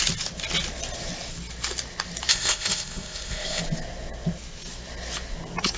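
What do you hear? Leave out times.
Wrapper of a trading-card pack torn open by hand.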